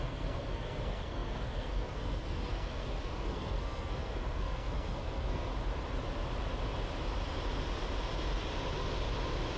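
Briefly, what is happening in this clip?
Approaching Norfolk Southern freight train with three diesel locomotives.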